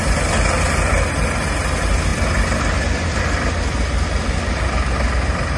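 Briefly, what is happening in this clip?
A steady low engine rumble from idling vehicles.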